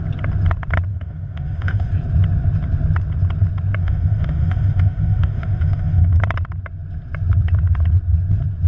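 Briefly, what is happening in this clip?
Airbus A330-200 rolling down the runway after touchdown, heard from inside the cockpit.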